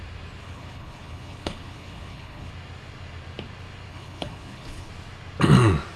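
Stylus tapping on an iPad's glass screen: a handful of light, sharp taps a second or so apart. Just before the end, a short vocal sound from a man, falling in pitch, is the loudest thing.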